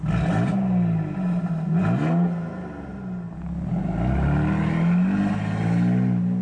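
Mercedes-Benz GL 400's twin-turbo V6, fitted with vacuum-valve exhaust cutouts, revving in several sharp blips through the aftermarket exhaust, then pulling away under throttle with a longer rise in revs.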